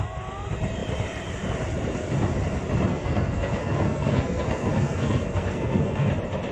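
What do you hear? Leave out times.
Sanyo Electric Railway limited express train crossing a steel girder railway bridge, its wheels clattering over the rail joints with a rhythmic clickety-clack.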